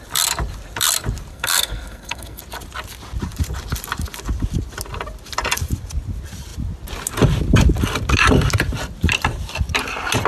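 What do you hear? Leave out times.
Socket ratchet clicking in short strokes as a brake caliper bolt is turned out.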